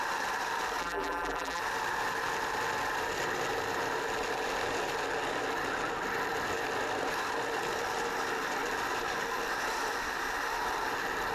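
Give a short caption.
Traxxas Velineon brushless electric motor and geartrain of an RC drift car whining as the car drives, pitch wavering in places, with tyre noise on asphalt, heard close from a camera mounted on the car.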